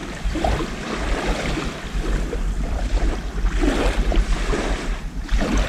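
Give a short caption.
Small waves on a calm sea lapping and washing onto the beach in a series of soft swells, over a low rumble of wind on the microphone.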